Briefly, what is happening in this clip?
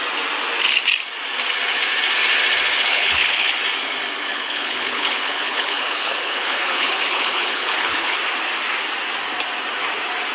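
City street traffic noise: a steady hiss of passing cars.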